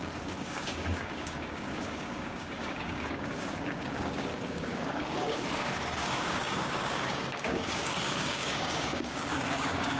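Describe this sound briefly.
Diced meat simmering and steaming in its juices in a large electric pan, stirred with a wooden spoon.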